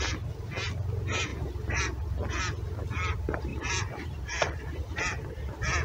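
A duck calling over and over, a steady series of rasping calls about every half second, over a low rumble.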